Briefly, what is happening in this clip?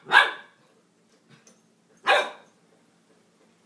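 Golden retriever puppy barking: three quick barks in a row.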